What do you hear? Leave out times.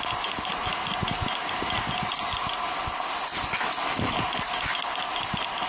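A young cat wrestling a plush teddy bear on a bed: soft, irregular thumps and rustling of the duvet, with runs of faint light ticking.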